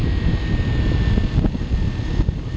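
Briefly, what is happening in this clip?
Wind rushing over a helmet-mounted microphone, with a Kawasaki Ninja 300's parallel-twin engine running under it at a steady road speed.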